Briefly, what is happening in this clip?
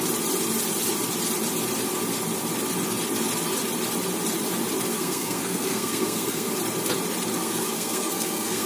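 Diced pork and mixed vegetables frying in a nonstick pan: a steady sizzle over a constant low hum.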